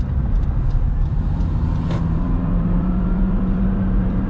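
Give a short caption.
Car driving, heard from inside the cabin: a steady road and engine rumble.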